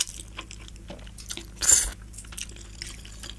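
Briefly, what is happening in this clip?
Close-miked eating of spicy instant ramen noodles: a dozen or so short, loud slurps.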